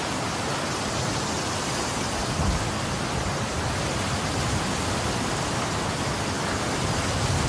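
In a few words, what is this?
wind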